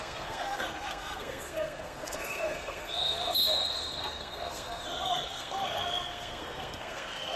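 Spectator chatter and calls filling a large gym hall, with steady high-pitched whistle tones from other mats. The loudest is a short sharp whistle blast about three seconds in.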